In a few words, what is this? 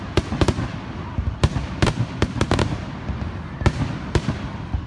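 fireworks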